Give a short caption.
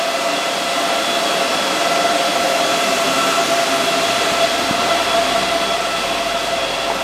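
Many cooling fans of crypto-mining rigs running together: a steady loud whirring with a high, even whine.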